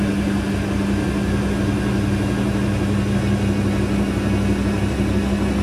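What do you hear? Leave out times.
Daewoo DWD-FT1013 front-loading washing machine running in its service test mode.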